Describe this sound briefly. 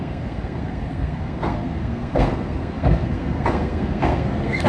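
Electric train moving through a station.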